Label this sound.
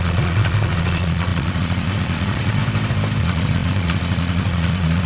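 aircraft engine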